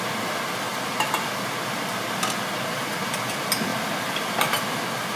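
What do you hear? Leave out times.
Metal ladle and canning funnel clinking against a glass jar and the rim of an aluminium stockpot as boiled string beans are ladled into the jar.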